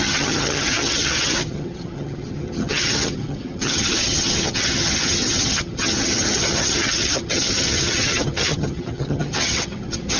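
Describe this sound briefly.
Sandblasting cabinet nozzle blasting abrasive onto rusty, painted reel mower parts: a loud rushing hiss that stops and starts many times.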